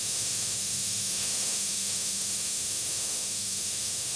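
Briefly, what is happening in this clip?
Boiled black chickpeas (kala chana) sizzling as they fry in hot ghee with cumin and crushed red chilli in a non-stick pan, stirred with a silicone spatula.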